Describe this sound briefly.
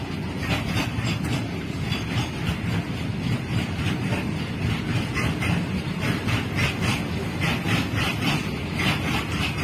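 Loaded BOXN open-top freight wagons running past at speed: a steady rumble of steel wheels on rail with a continuous, rhythmic clickety-clack.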